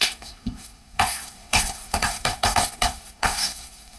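Metal spoon stirring and scraping a thick, sticky rice-cake paste in a stainless steel bowl, with repeated scrapes and clinks against the metal in quick, uneven strokes.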